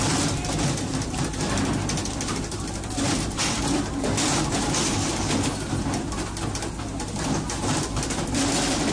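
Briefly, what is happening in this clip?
Fishing boat's engine running with a steady low drone under a constant hiss of rushing water and spray.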